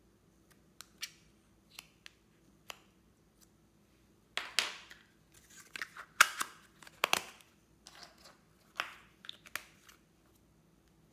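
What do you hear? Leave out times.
A metal spoon tapping and scraping soft clay in a thin plastic tub, with a few light clicks.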